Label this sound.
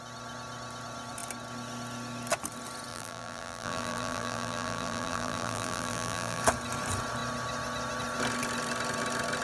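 drill press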